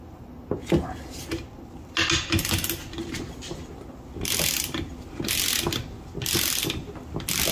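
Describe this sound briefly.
Torque wrench's ratchet head clicking in short strokes as a bolt is run down through a 14 mm socket, fastening a steel bracket to the top of an air-spring bag. There are about six bursts.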